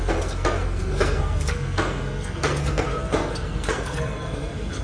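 Goat hide being pulled and fisted off the carcass by hand: short ripping and tearing noises, one every half second or so, over a steady low hum.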